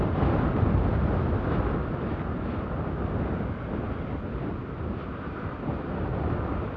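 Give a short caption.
Continuous rumbling, churning noise of a lava fountain spattering from a fissure-eruption vent, mixed with wind buffeting the phone's microphone.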